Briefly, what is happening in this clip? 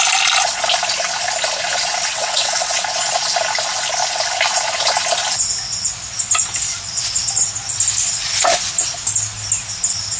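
Water splashing into a small pond from a thin falling stream.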